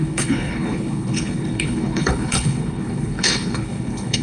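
Eating sounds: a metal fork clicking and scraping on a ceramic plate and chewing of scrambled eggs, as scattered short clicks over a steady low hum.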